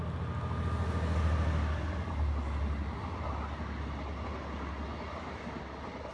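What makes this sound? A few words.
diesel train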